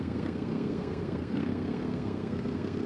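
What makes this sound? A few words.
speedway motorcycle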